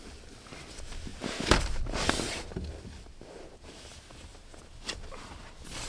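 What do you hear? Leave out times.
A backpacker getting out of a tent: nylon fabric and gear rustling.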